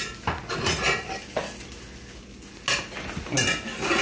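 A metal spoon and cookware clinking and clanking at the stove in several separate knocks, the sharpest about two and a half seconds in.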